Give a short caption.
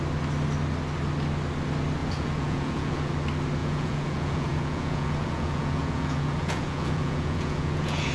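Dairy milking equipment running in a tie-stall barn: a steady machine hum from the milking vacuum system.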